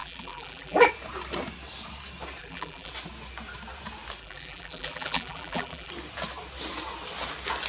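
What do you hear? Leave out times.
Young puppies squeaking and whining as they play-fight and mouth each other.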